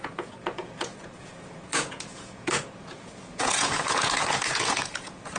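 A DDR ECC registered memory stick being pressed into a server motherboard's DIMM slot: small ticks, then two sharp clicks about one and a half and two and a half seconds in as the slot's retention clips snap shut. About a second later comes a stretch of plastic anti-static bag crinkling.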